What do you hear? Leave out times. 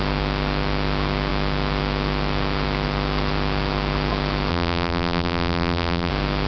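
Steady electrical hum over a faint hiss, the recording's own noise from a kayak-mounted camera.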